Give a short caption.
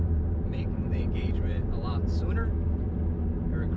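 Steady low drone of the Acura TSX's 2.4-litre K24 four-cylinder engine and road noise, heard from inside the cabin while driving.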